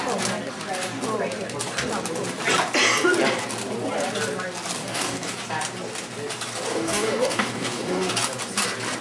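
Quick, irregular clicks of a 4x4 Rubik's cube's plastic layers being turned in rapid succession during a speedsolve, with people talking in the background.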